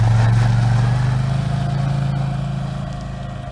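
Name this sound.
UTV engine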